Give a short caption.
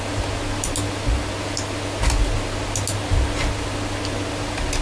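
Irregular light clicks of typing on a computer keyboard, about ten keystrokes in scattered groups, over a steady low electrical hum.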